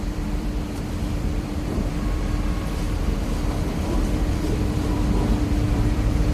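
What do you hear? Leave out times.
Steel roof bow of an open-top shipping container knocking against the container's steel side walls as it is handled and fitted: two sharp clanks early.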